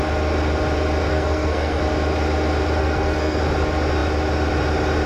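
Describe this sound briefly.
John Deere 1025R compact tractor's three-cylinder diesel engine running steadily at high throttle.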